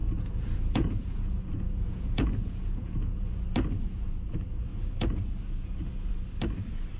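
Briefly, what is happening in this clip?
Inside a 2005 Subaru Forester driving on snow: a steady low engine and road rumble.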